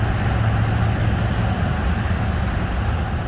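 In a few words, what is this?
background noise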